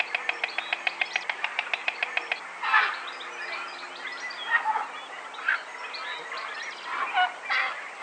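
White stork bill clattering: a fast, even run of dry clicks, about eight a second, which stops about two and a half seconds in. This is the stork's clapping display at the nest. After it, other birds give short, scattered calls.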